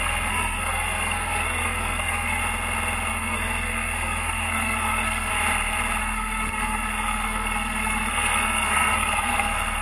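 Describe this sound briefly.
Motorcycle engine running steadily at a constant cruising speed, with wind rushing past.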